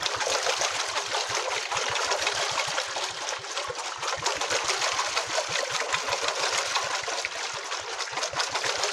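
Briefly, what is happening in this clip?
Water rushing and splashing at a water-wheel-driven pump, a steady churning with a fast, uneven low pulsing underneath.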